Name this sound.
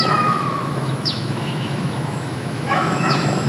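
tennis ball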